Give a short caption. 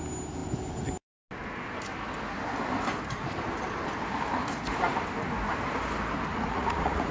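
Outdoor street traffic noise, a steady haze of passing cars.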